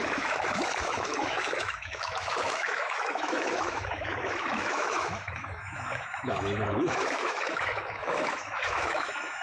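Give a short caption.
Water splashing and sloshing in irregular surges as someone wades through a shallow stream and works a scoop net, over the stream's running water.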